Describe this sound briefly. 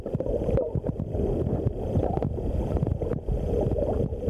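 Underwater sound picked up by a snorkeler's camera: a muffled, rumbling wash of water with scattered clicks and a steady low tone.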